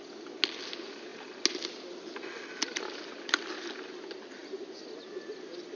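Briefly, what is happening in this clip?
Baseballs popping into leather gloves during a game of catch: about ten sharp pops at irregular intervals over steady low background noise.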